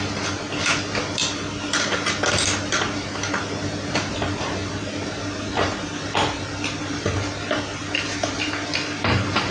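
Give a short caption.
Irregular plastic clicks, taps and knocks from the grey plastic motor head of a Morgan 3-in-1 vacuum cleaner as it is handled and turned over by hand.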